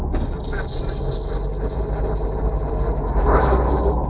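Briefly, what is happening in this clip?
Car driving in slow traffic, heard from inside the cabin: a steady low rumble of engine and road noise.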